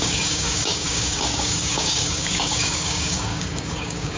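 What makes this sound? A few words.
wok ladle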